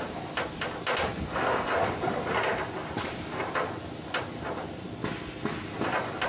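Scattered knocks, clunks and short scrapes, a few each second, as the 12-foot aluminum rowboat and its loading gear are handled. The loudest clunk comes about a second in.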